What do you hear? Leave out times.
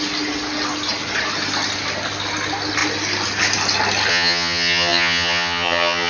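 Aquarium filters running: water steadily splashing and trickling back into the tanks, with a low steady hum under it.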